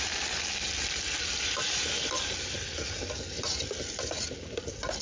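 Chopped tomatoes sizzling in hot oil in a cooking pot. The loud sizzle comes in all at once and dies down slowly, with a few sharp clicks in the second half.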